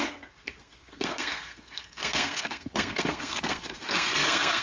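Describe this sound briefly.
A plastic bag of aquarium gravel rustles and gravel is poured rattling into a plastic strainer, with a few sharp clicks.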